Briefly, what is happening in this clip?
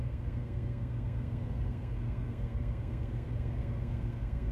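Steady road and engine noise inside a Volkswagen Eurovan's cabin at a constant cruising speed: a low drone with a few steady humming tones over it.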